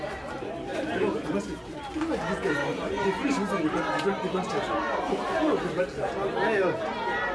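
Several people talking at once in overlapping chatter, with a brief knock right at the start.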